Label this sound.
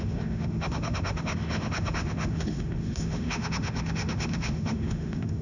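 scratch-off ticket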